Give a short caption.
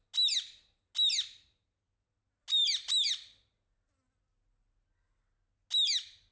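A parakeet gives a series of short, sharp screeching calls, each sliding steeply down in pitch.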